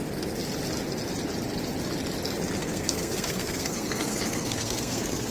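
Water gushing steadily from an open pipe and splashing onto stone and wet ground.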